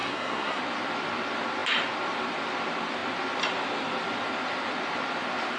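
A steady rushing background noise with no speech. A single sharp click sounds about two seconds in and a fainter one a little after three and a half seconds, as the brass worm gear and steel shaft are handled at the lathe chuck.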